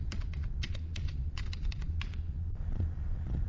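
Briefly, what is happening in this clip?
Typing on a computer keyboard.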